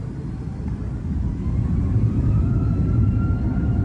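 Airliner engines heard from inside the cabin, spooling up: a low rumble that grows louder about one and a half seconds in, with a thin whine rising in pitch.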